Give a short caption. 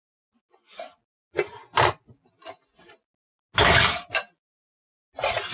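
Kitchenware being handled: a series of about ten separate clinks and knocks of pots, pans and utensils.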